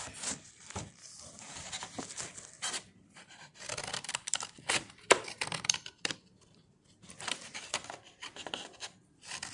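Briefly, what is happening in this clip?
Scissors cutting through a folded sheet of A4 paper in a series of short snips, with brief pauses between runs of cuts.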